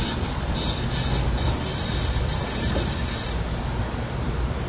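An overheated battery cell venting gas inside a toaster oven: a loud spraying hiss that flickers with short breaks and cuts off suddenly about three and a half seconds in.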